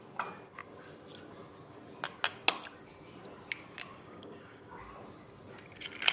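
A metal spoon tapping and cracking an eggshell over a glass bowl: several sharp clicks and clinks, three in quick succession a little after two seconds in and another near the end.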